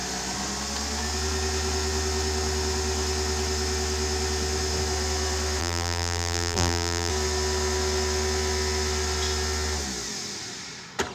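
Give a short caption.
An electric appliance's motor running with a steady hum.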